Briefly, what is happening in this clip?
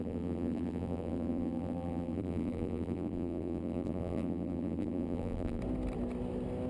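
Honda S2000's four-cylinder engine heard from inside the cabin under hard track driving.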